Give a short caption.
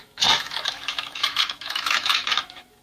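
Metal toilet-seat hinge fittings clicking and clinking against the ceramic toilet rim as they are handled into place.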